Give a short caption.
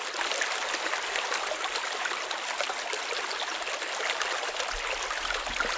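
Shallow mountain creek running and trickling over stones: a steady, faint water sound.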